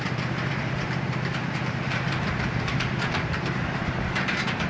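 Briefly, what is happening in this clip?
Ride-on miniature railway train running along its track.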